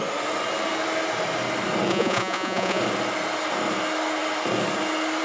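Electric hand mixer switched on and running steadily at speed, its beaters whipping cream in a bowl.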